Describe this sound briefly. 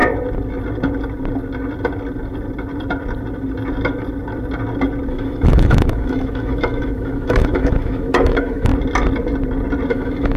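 Ride noise from a bicycle, carried through the bike into a sealed waterproof camera case.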